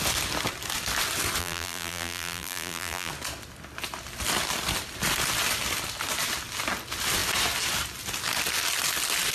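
Plastic packaging crinkling and rustling as a wrapped item is handled and unwrapped, in irregular bursts with a short lull about three and a half seconds in.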